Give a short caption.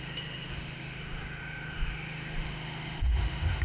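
Steady low drone of engines left running.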